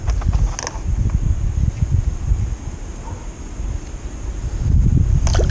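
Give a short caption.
Handling sounds in a plastic sit-on-top fishing kayak, the Lifetime Tamarack Angler, as a largemouth bass is reeled in and lifted aboard.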